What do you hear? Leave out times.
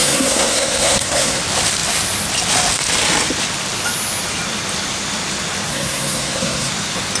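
Plastic bubble wrap crinkling and rustling in the hands as a wrapped cup is unwrapped, in irregular crackles, clicks and scrapes, with cardboard box flaps handled along the way.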